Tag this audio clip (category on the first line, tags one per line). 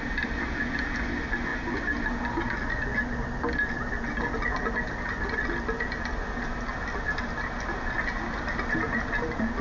Soundscapes > Nature
field-recording
weather-data
nature
artistic-intervention
phenological-recording
modified-soundscape
raspberry-pi
Dendrophone
alice-holt-forest
sound-installation
natural-soundscape
data-to-sound
soundscape